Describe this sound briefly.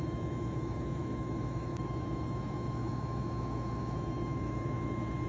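Steady cabin noise of a passenger airliner in flight, heard from inside the cabin: a constant deep rumble of engines and rushing air with a thin steady whine above it.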